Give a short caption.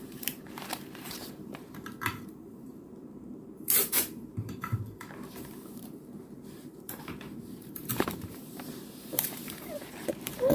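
Paper pages of a notebook being handled and turned.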